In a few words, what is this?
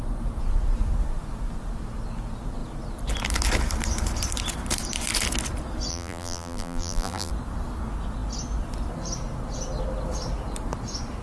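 plastic wrapper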